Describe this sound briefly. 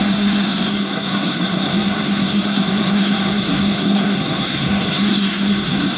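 Gryphon C-40 diamond band saw running with a steady hum as its wet diamond blade cuts through the rocky skeleton of an acan lord coral.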